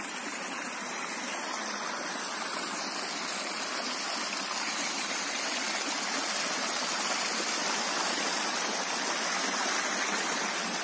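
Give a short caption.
Water running in an irrigation ditch that feeds rice paddies.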